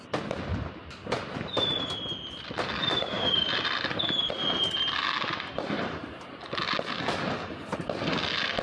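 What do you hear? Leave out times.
Fireworks going off.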